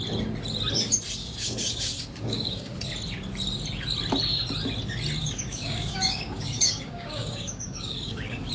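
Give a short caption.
Small cage birds chirping and twittering over and over.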